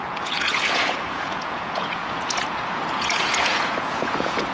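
Water poured from a small scoop cup into the open top of a foldable 10 L plastic water bag, splashing and trickling into it. There are two pours, about half a second in and again about three seconds in.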